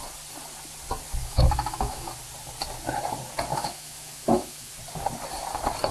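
Cardboard box being opened and emptied by hand, with rustling of packing and paper and a few knocks, the loudest about one and a half seconds in.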